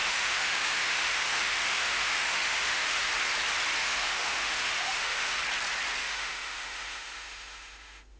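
Studio audience applauding, fading away over the last couple of seconds and cutting off near the end.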